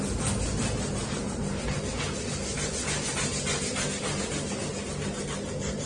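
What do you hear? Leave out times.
A hand-held nail file rubbing across artificial nails in rapid, even back-and-forth strokes, shaping the tips to a point.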